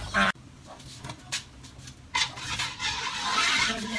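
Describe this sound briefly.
Farmyard chickens clucking and calling all at once, with goose calls among them, as the flock feeds.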